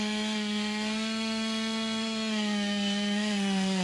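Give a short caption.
Stihl 500i chainsaw, a fuel-injected two-stroke with a 36-inch bar, cutting through big oak wood at full throttle, its pitch sagging and recovering as the chain bites under load.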